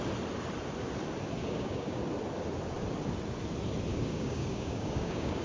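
Steady rush of ocean surf breaking and washing up a sandy beach.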